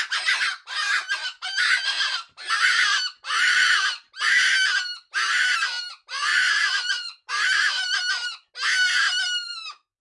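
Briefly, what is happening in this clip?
Predator hand call blown to imitate prey in distress.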